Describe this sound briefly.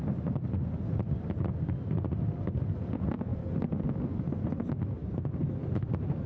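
Distant fireworks display: a dense run of pops and crackles over a steady rumble, with wind on the microphone.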